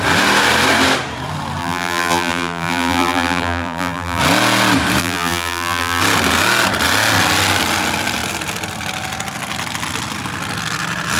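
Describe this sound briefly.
Monster truck engine revving hard in repeated bursts.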